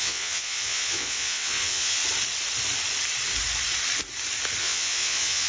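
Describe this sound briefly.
Pork, onion and bell peppers sizzling loudly in a hot oiled wok, with a spatula stirring and scraping the pan now and then.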